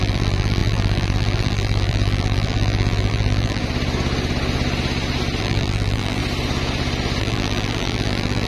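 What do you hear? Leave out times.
Log band sawmill running steadily while sawing through a teak log, an even, unbroken machine hum throughout.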